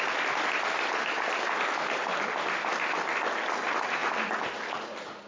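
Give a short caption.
Audience applauding.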